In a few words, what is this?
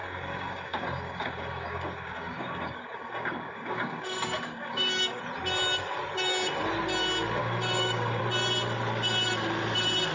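backhoe loader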